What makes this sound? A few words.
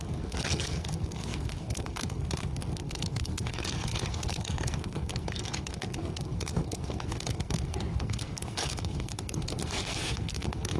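campfire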